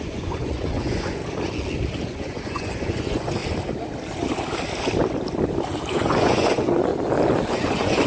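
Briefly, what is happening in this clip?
Wind buffeting the microphone over water lapping at the river shore, a steady rushing noise.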